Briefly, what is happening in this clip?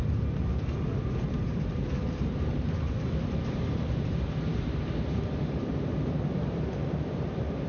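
Embraer ERJ-170 jet in reverse thrust during the landing rollout, heard from inside the cabin: a loud, steady roar of the turbofans mixed with the rumble of the wheels on the runway, with faint steady whines running through it.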